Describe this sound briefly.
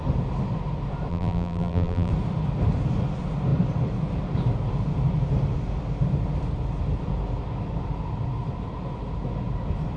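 Kawasaki–CRRC Qingdao Sifang C151B metro train heard from inside the carriage while running between stations: a steady low rumble of wheels on the track under a single motor whine.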